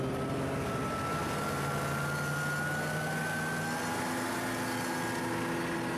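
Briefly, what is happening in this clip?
Snowmobile engine running steadily while the machine travels over snow.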